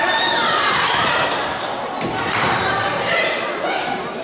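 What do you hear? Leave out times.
A basketball bouncing on a hardwood gym floor again and again during play, under the steady talk of spectators and players in a large gym.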